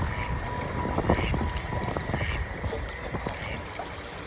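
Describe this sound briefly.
Radio-controlled model lifeboat running across a pond, its motor giving a thin steady whine.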